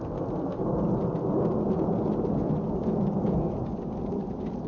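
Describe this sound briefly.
Long, rolling peal of thunder from a thunderstorm's anvil.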